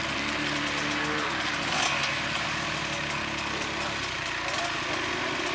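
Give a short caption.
Enduro dirt bike engines running steadily at idle.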